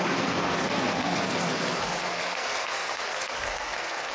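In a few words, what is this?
applause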